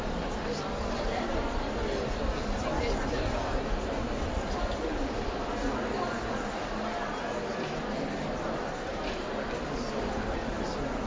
soundscape at the inner yard with cafes visitors chatting
Prague 5-Old Town, Czech Republic